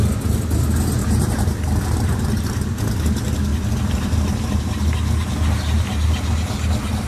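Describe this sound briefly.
Classic Mopar cars driving slowly past one after another, their engines and exhausts rumbling with a steady low note.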